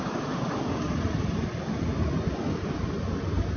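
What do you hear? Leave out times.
Steady rushing background noise with an uneven low rumble underneath, without any clear calls or voices.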